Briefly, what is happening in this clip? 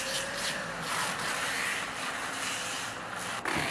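A minibus running at the kerb, a steady rushing noise, with luggage being handled around it.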